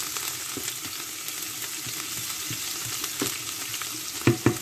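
Chopped garlic and ginger sizzling in hot oil in a pan while being stirred, with light scraping clicks; two sharp knocks near the end.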